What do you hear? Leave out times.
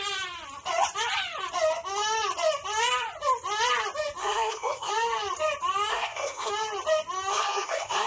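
Young infant crying.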